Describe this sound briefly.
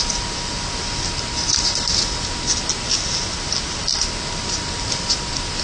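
Origami paper crinkling and crackling between the fingers as small pleats are creased and pushed down one onto another, a scatter of faint, sharp crackles at uneven intervals.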